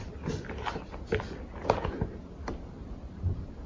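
Fingers squeezing and kneading slime mixed with instant snow: faint, irregular crackling clicks, closer together in the first couple of seconds and sparser later.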